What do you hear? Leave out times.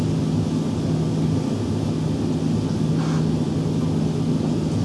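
Steady low hum of room background noise, with a few faint clicks and taps scattered through it.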